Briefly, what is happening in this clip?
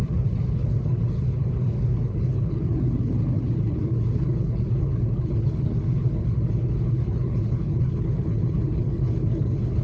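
Cabin noise inside an Airbus A330-300 climbing out after takeoff: a steady low rumble of the jet engines and the airflow.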